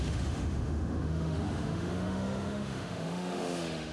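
Motorcycle engine running under way: a loud rumble with rushing noise, and an engine note that rises and dips over the last couple of seconds.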